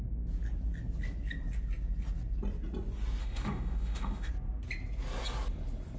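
Pigs in a farrowing shed: piglets giving short high squeaks in several scattered clusters, with a few lower grunting calls around the middle, over a steady low rumble.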